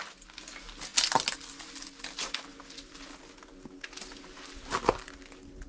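Footsteps crunching over debris on a floor, with a few sharper cracks and scrapes at irregular intervals, the loudest at the very start and about five seconds in.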